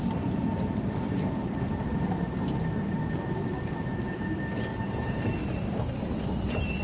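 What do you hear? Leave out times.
Singapore MRT train at an elevated station platform.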